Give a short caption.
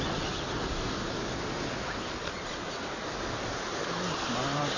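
Ocean surf washing and breaking against rocks, a steady rushing noise, with wind blowing across the microphone.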